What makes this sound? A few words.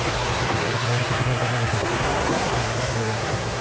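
ocean waves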